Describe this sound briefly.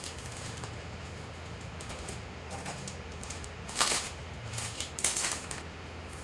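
Paper and sticker backing being handled: a few short, separate rustles and crinkles.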